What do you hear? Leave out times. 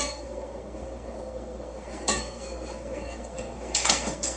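Metal spatula scraping and tapping against a copper frying pan as an omelet is worked, in short irregular clinks spread through the whole stretch.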